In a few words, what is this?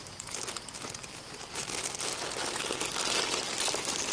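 rustling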